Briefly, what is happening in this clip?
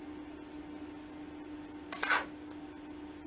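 TIG welding arc struck on thin steel.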